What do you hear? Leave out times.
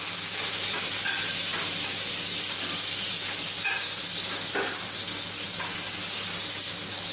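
Breaded pork schnitzel frying in hot oil in a pan, a steady sizzle, with a few sharp clinks of a utensil against the pan now and then.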